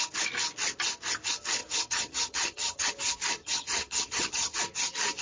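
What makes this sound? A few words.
file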